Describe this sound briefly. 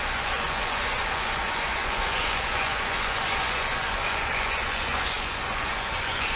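A few knocks and clatters.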